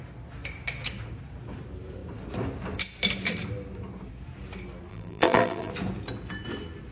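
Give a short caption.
Steel parts and tools clinking and knocking against each other in irregular sharp strikes, over a steady low machinery hum.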